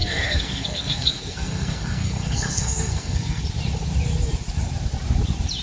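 Wind rumbling on the microphone, with a few short, high bird chirps in the first half.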